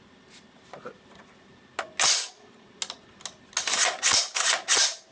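AR-15 rifle being handled: a series of sharp metallic clacks and snaps from its action and magazine, a loud one about two seconds in and a quick run of several more between about four and five seconds.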